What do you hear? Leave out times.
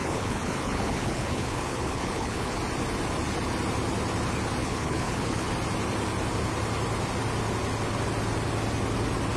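Multi-head Richpeace embroidery machines running, a dense steady mechanical noise with a low hum underneath.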